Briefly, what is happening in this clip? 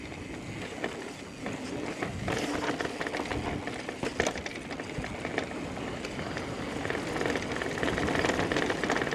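Electric mountain bike rolling along a dirt singletrack: steady tyre noise on dirt and pine needles with frequent small rattles and knocks from the bike over bumps.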